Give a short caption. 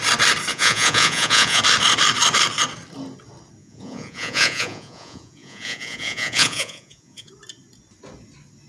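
Jeweler's saw cutting through a thin metal sheet, piercing out the background of an engraved pendant.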